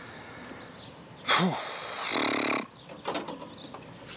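A short vocal sound falling in pitch, then a brief held low groan, about one and a half seconds in, followed by light clicks of handling.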